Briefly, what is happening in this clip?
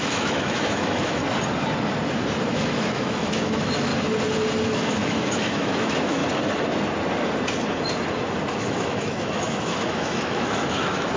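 Intermodal freight train's container and trailer cars rolling past.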